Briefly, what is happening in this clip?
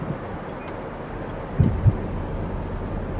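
A steady low rumble that grows louder.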